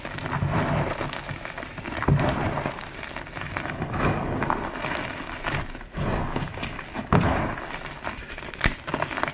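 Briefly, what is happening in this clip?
Green dyed, pasted gym chalk blocks being crushed: a continuous dry crunching and crumbling, dotted with sharper snaps as pieces break, a few of them louder.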